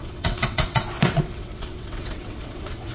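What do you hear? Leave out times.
A utensil scraping and tapping against a stainless steel saucepan while mashed potatoes are scooped out.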